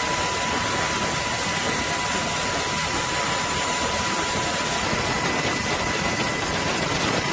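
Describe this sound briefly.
Steady rushing mechanical noise with a constant high whine.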